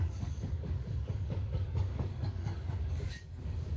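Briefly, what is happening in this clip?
Norfolk Southern freight train cars rolling past close by: a steady heavy rumble with the clatter of wheels over the rail running throughout.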